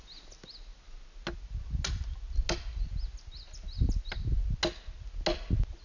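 A hatchet chopping into the top end of an upright log: four sharp blows in two pairs, a few seconds apart.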